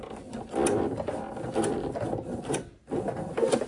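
Husqvarna Viking domestic sewing machine stitching around the edge of a fused appliqué, running in a steady stretch, stopping briefly about three seconds in, then stitching again.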